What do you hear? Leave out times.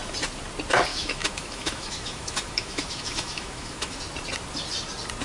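Thick beef stew simmering in a small cast-iron cocotte, with irregular soft pops and ticks as bubbles burst.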